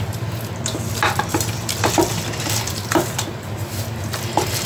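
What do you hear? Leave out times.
A hand kneading and mixing wet spice paste in a stainless steel pot: wet squishing, with irregular sharp clicks and taps as the hand and bangles knock against the steel.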